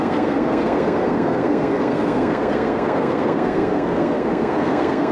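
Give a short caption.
R46 subway train pulling out of an underground station.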